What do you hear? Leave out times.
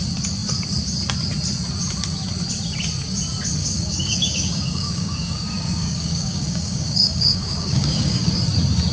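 A steady, shrill chorus of insects, pulsing in places, with scattered short bird chirps.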